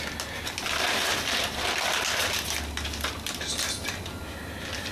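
Small plastic packaging rustling and crinkling in the hands, with irregular light clicks. It is busiest in the first half and quieter toward the end.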